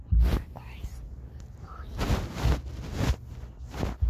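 A person whispering close to the microphone in several short breathy bursts, with a few low thumps.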